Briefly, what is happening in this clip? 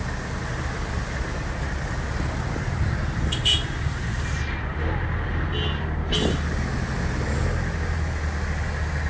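Engine and traffic noise heard from the open back of a moving songthaew (baht bus, a converted pickup truck): a steady low drone.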